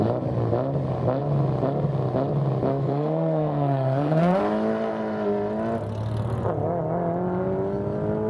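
Competition car's engine running under load, its pitch holding steady, then dipping and climbing twice as it accelerates through the gears.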